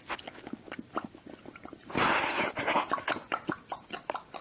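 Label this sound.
clicking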